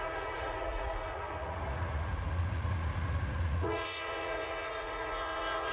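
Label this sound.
freight train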